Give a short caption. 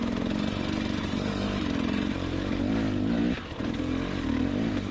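KTM 300 XC two-stroke single-cylinder dirt bike engine being ridden over rough trail, its revs rising and falling constantly as the throttle is worked.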